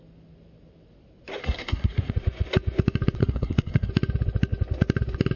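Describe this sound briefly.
A few light clicks.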